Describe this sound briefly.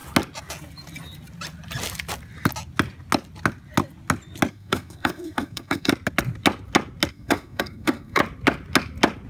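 Small hatchet chopping into a wooden spoon blank resting on a wooden block, thinning down the handle.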